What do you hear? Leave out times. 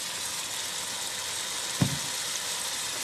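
Eggplant pieces, kept in water, sizzling in hot oil with onions and tomatoes in a nonstick pan.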